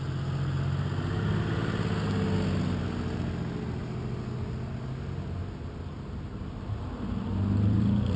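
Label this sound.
car engine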